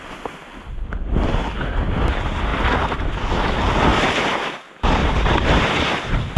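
Rushing wind noise on a ski camera's microphone while skiing downhill through snow, with the skis hissing over the snow. The noise grows louder about a second in and drops out briefly near the end.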